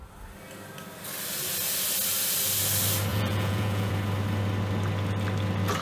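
Commercial espresso machine running: a loud hiss for about two seconds, then the pump humming steadily as a shot of espresso pours into a cup, the hum stopping near the end.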